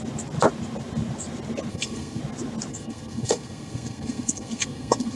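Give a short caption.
Trading cards being handled and set down on a table: faint sliding and rustling.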